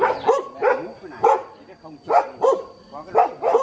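A dog barking repeatedly: about ten short barks at uneven intervals.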